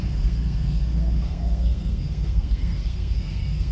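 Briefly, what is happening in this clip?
Steady background ambience: a low rumbling hum with a faint, thin high-pitched whine over it and no distinct events; the brush moving on the paper makes no clear sound.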